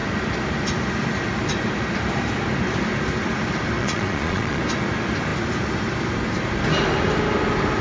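JUNG JF520 surface grinder running, a steady mechanical hum with faint clicks about once a second, swelling a little louder about six and a half seconds in.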